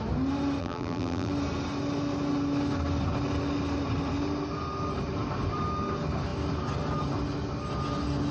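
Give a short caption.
Liebherr 746 crawler bulldozer's diesel engine working under changing load, its pitch sagging and recovering.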